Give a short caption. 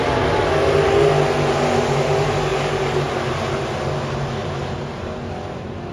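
A pack of IMCA sport mod dirt-track race cars running hard around the oval.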